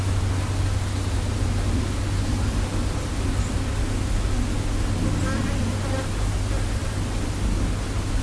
Linköping S, Schweden - Sweden, Stafsäter - bees in the forest
Inside a small forest part nearby the street. The sound of bees accompanied by some rare street traffic and the sound of a plane crossing the sky.
international soundmap - social ambiences and topographic field recordings
23 August 2013, 17:30